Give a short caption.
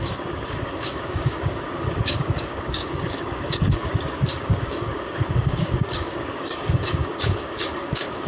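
Close-miked eating of roasted chicken: chewing and mouth sounds with many short wet clicks and smacks, and soft low thuds.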